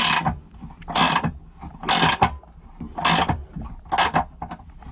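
A 19 mm ratcheting wrench clicking on the exhaust gas temperature sensor in short rasping strokes, about one a second, as the sensor is worked loose.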